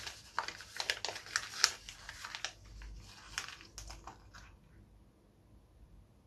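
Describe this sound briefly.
A sheet of printed paper crinkling and tearing as it is bitten and chewed.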